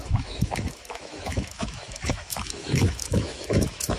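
Running footsteps on a dirt trail, a steady rhythm of about three footfalls a second.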